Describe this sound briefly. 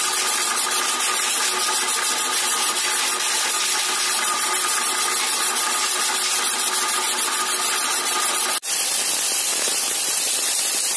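Metal lathe turning a large metal pump disc while the cutting tool faces it: a steady machine drone with held tones and a hiss of cutting.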